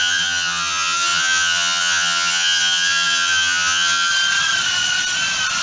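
FuryBee F36 mini quadcopter drone in flight: a steady high whine from its motors and propellers, the pitch drifting slowly up and down as the throttle changes.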